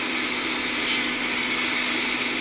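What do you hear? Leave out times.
Hot air rework station blowing steadily, a constant rush of air over a low hum.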